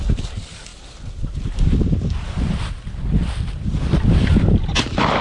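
Walking through dry, matted field grass, with rustling and wind rumbling on the microphone. A single sharp crack sounds about five seconds in.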